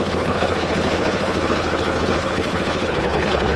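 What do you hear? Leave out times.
A long-stored World War II Chevrolet truck's straight-six engine fires up and runs on a little gas poured into its carburetor, which has a poorly working needle and seat.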